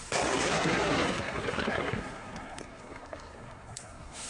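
Firework going off on the ground: a sudden loud burst, then about two seconds of dense crackling rush that fades away. A couple of single sharp cracks follow near the end.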